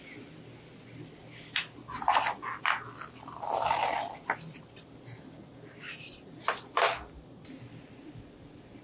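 A paper instruction manual handled by gloved hands: several short, crisp paper crackles, with a longer rustle in the middle.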